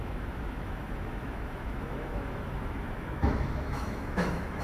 Antonigasse, Wien, Austria - Morning in Antonigasse
Drummer is practicing.